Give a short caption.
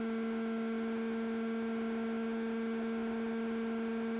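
Skyhunter FPV plane's electric motor and propeller droning as one steady pitched tone with overtones.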